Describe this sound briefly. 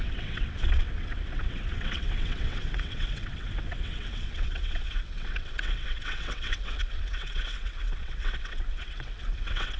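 Mountain bike riding down a snowy, muddy trail, heard through a helmet camera: steady wind rumble on the microphone with continuous tyre and trail noise and scattered short knocks from the bike.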